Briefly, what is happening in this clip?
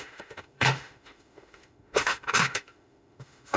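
Cardboard packaging being worked off a metal tin pencil case: a string of short clicks, taps and rustles.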